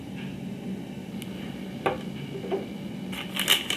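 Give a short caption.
Hands handling small plastic glue tubes and their packaging: a few light clicks.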